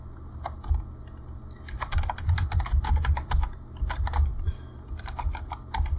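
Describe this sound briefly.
Typing on a computer keyboard: runs of quick keystroke clicks with short pauses between words, each stroke carrying a dull low thud.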